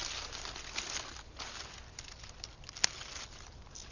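Dry, leathery Epimedium leaves rustling and crinkling as old foliage is cut back close to the ground, with a few light clicks and one sharp click about three seconds in.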